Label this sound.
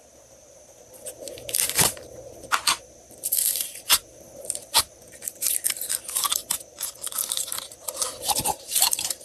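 slime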